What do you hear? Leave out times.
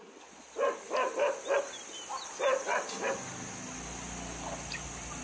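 A dog barking, about ten barks in three quick runs of three or four.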